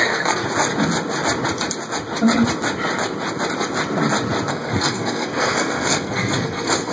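Miniature schnauzer digging at fabric sofa cushions with its front paws: a continuous run of quick scratching and rubbing strokes on the upholstery.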